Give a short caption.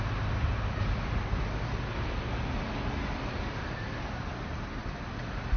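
Low steady rumble of a car heard from inside its cabin, the engine running while the car waits or creeps forward.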